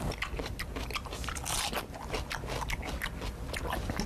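A person eating loudly on purpose: biting and chewing with a quick run of sharp, crackling crunches and smacks, and a longer noisy smear of mouth sound just under two seconds in.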